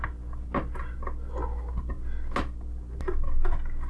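Small wire plugs clicking and tapping against the layout surface as they are fed down a drilled hole: scattered light clicks, two sharper ones about a second and two and a half seconds in, over a faint low hum.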